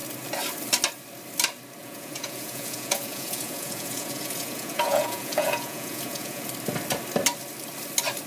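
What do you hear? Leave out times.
Vegetables sizzling in a frying pan as they are stir-fried, with a spatula clacking and scraping against the pan many times at an uneven pace.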